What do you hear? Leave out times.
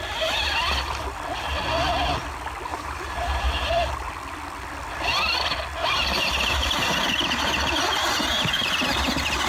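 Traxxas Stampede 4x4 RC truck's electric motor and gearing whining as it is driven through snow, the pitch rising and falling with repeated bursts of throttle.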